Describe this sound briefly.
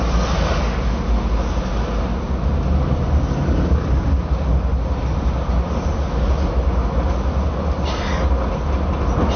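Tram running along its track.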